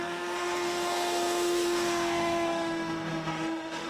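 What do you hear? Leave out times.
Supercharged engine of a VR Commodore ute held at high revs through a burnout, rear tyres spinning and smoking on the bitumen.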